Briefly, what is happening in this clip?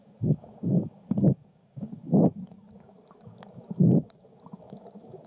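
Muffled water sloshing and gurgling against an iPhone in a LifeProof waterproof case, heard underwater.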